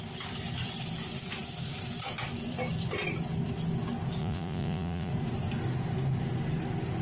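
Minced-meat kababs sizzling in a little oil in a covered pan on low heat, with a few light knocks of the pan and its glass lid as the pan is shaken.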